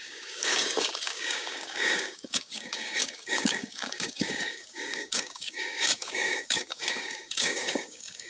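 Collared peccary cornered inside a burrow, breathing hard and clacking its teeth: a run of sharp, irregular clacks over breathy huffing. The tooth-clacking is the peccary's warning threat.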